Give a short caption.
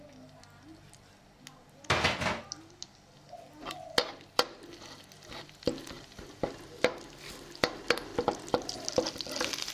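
A metal spatula scrapes and taps a wok while curry paste fries quietly in a little oil.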